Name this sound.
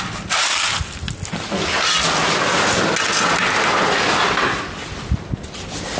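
gravel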